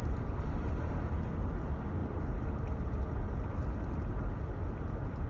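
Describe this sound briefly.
Steady low road and engine rumble heard inside a car's cabin while driving at speed.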